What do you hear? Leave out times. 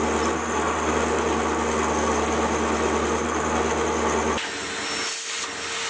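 Mini vertical mill running a dovetail cutter through mild steel.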